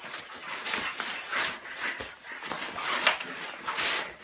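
Nylon fabric rustling and swishing in irregular bursts as a sleeping quilt is stuffed into a backpack.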